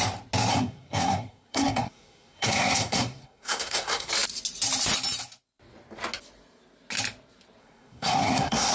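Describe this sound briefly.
Metal cutlery and kitchen utensils clattering against a stainless-steel wire dish-rack drawer as they are put into its cutlery basket. The clatter comes in a series of irregular bursts with short quiet gaps between them.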